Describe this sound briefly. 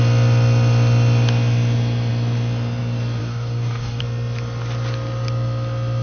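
American Standard heat pump outdoor unit in defrost mode, its outdoor fan stopped: a steady deep electrical hum from the running unit.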